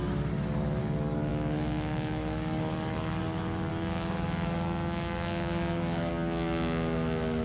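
Propeller-driven aerobatic airplane's engine droning through a loop, its pitch slowly shifting as the plane maneuvers.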